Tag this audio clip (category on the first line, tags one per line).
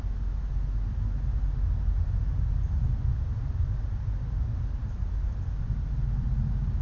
Soundscapes > Nature
alice-holt-forest
phenological-recording